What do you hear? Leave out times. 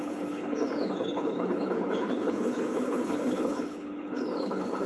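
Radio-controlled Volvo excavator model running, a steady mechanical whine with a hum beneath it whose pitch wavers as the boom and arm move.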